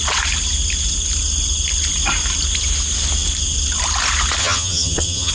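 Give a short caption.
Insects calling in a steady, high-pitched chorus, with a few short splashes and knocks of water being disturbed.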